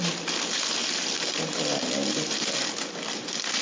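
Clear plastic gift bag crinkling irregularly as it is gathered and bunched closed by hand around a gift basket.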